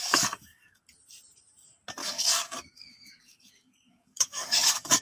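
A spatula scraping cooked semolina dough off the inside of a metal kadai onto a steel plate, in three short scraping strokes with pauses between them.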